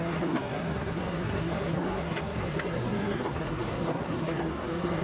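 A heavy engine running steadily, with a few faint clicks over it.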